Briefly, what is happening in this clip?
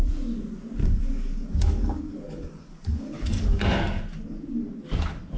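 Kitchen knife cutting capsicum and knocking against a tray of chopped vegetables: a few sharp taps.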